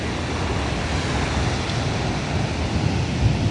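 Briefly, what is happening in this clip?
Wind buffeting the microphone with a low rumble, over the wash of sea waves breaking on the shore.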